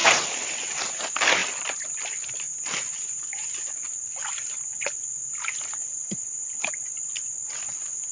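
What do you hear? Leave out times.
Steady, high-pitched buzz of insects in the swamp forest throughout.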